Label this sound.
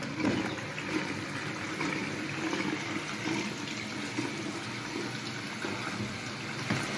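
washing machine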